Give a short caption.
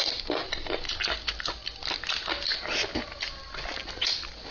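A person biting and chewing pickled chicken feet, with many sharp, crunchy clicks at an irregular pace.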